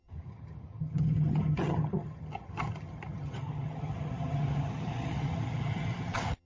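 Street ambience heard from a high balcony: a steady low traffic hum under an even hiss, with several sharp knocks and clicks of handling on the balcony railing, the loudest about two seconds in. The sound cuts off abruptly near the end.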